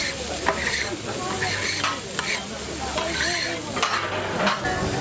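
Beef burger patty frying on a hot flat griddle: a steady high sizzle of spitting fat, with a few sharp clicks.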